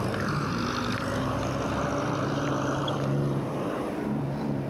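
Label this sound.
vehicle engine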